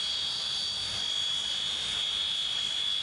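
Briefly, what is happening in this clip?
English Electric Canberra's Rolls-Royce Avon turbojets idling on the ground: a steady, high-pitched compressor whine over a low rumble.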